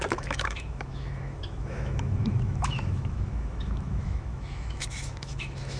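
Water splashing and dripping in a plastic bowl as a baby's hands and plastic cups dip into it, with a few sharp clicks of plastic cups and toys knocking together.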